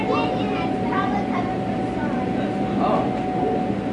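Children's voices chattering in short bursts over a steady, even drone, the air blower that keeps the inflatable throne and play structures inflated.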